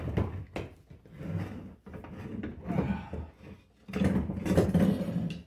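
Steel tire irons levering an old dry-rotted tire bead off a mower wheel rim: four bursts of rubber creaking and scraping against metal with the irons knocking, then a sharp clatter near the end as the irons are set down on metal.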